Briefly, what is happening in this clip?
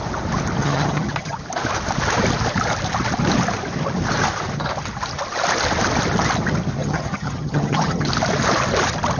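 Wind rushing over the microphone and sea water washing against a small sailboat's hull, rising and falling.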